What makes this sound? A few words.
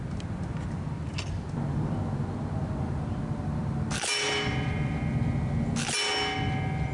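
air rifle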